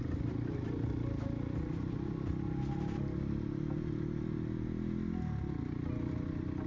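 Dirt bike engine running under way on a rough road, with clattering clicks through the first half. The engine note dips briefly about five seconds in, then picks up again.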